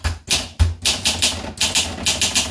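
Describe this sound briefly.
Olympia SM2 manual portable typewriter being typed on fast, its keys and typebars striking in quick runs of sharp clicks broken by short pauses.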